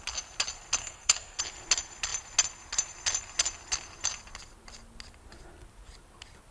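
Threaded aluminium collar on a QA1 coilover shock body being spun down the threads by hand, giving light metallic clicks about three a second with a faint ringing. The clicking stops about four and a half seconds in, leaving a few scattered faint ticks.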